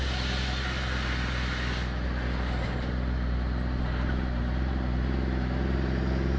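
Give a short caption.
Truck engine running steadily on the highway.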